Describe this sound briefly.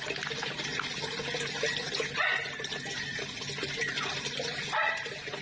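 Steady rush of running water at a koi pond.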